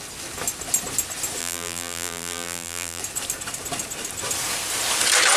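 Mechanical noise from the slides of a Chinese mini lathe being wound by hand, a steady whirr with light irregular ticks, and a louder rustling hiss near the end.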